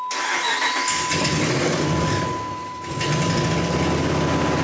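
2006 Dodge Ram's 5.7 L Hemi V8 cranking about half a second in, catching and settling into a steady run, now that the ABS module's missing power fuse has been fitted. A steady high-pitched tone sounds throughout.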